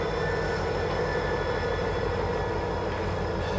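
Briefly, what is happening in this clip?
Diesel freight locomotive shoving a short train of freight cars over a rail diamond crossing.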